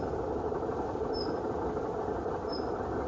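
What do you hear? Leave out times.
Outdoor hillside ambience: a steady low rush of noise.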